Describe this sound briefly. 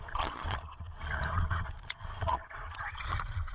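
Water churning and gurgling around a landing net held underwater, over a low rumble, with many sharp knocks and clicks.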